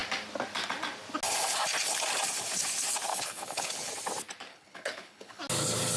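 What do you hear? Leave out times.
Wooden slats of a handbag flap clacking as it is handled.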